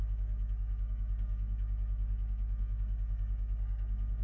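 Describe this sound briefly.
John Deere track skid steer's diesel engine idling steadily, heard from inside the cab, with an even low hum that does not change.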